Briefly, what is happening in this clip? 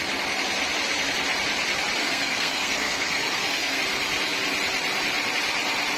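Band sawmill running steadily as it saws a large teak log, an even, unbroken machine noise.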